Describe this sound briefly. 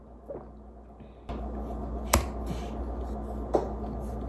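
A few sharp, isolated clicks of fingers tapping on a MacBook Air's keyboard, over a low steady room hum.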